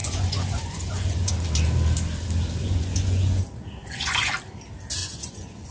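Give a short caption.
Prawn-head batter fritters frying in hot oil in an iron kadai: a steady light sizzle with sharper crackling spurts.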